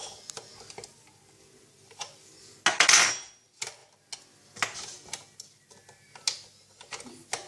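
Scattered clicks and knocks of plastic and metal parts being handled inside a dismantled Krups EA8000-series espresso machine, with a louder, half-second scrape about three seconds in.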